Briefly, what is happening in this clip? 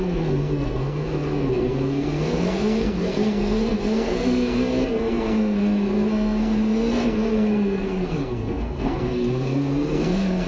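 Renault 5 GT Turbo's turbocharged 1.4-litre four-cylinder engine, tuned to about 300 hp, heard from inside the cabin while driven hard: the revs climb and fall again and again.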